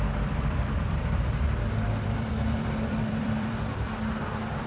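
Steady hum of the electric motor of a makeshift wood lathe turning a bed post. A faint steady whine comes in about halfway and fades near the end.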